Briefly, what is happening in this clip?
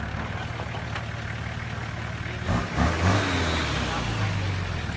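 Nissan Patrol 4x4 engine idling steadily.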